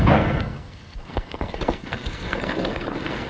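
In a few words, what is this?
horse hooves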